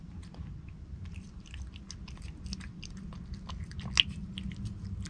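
Cat eating wet food from a stainless steel bowl, heard close: irregular chewing with many small wet clicks and smacks, over a low steady hum.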